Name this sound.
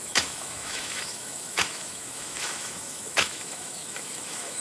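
hoe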